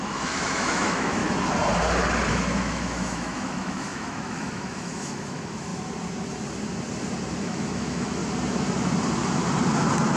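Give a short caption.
Road traffic.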